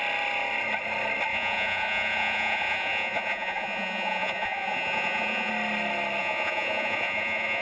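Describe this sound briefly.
Suzuki DL650 V-Strom's 645 cc V-twin engine running at road speed, heard close to the engine, with steady wind noise.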